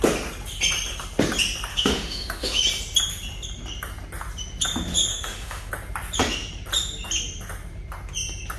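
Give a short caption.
Table tennis rally: the celluloid-type ball clicks sharply off the rubber-faced paddles and bounces on the table, many quick ticks in uneven clusters with short gaps between points.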